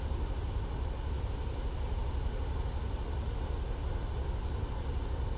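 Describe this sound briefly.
Steady, loud low rumble aboard a car ferry under way at sea: the ship's engines droning, with wind buffeting the microphone.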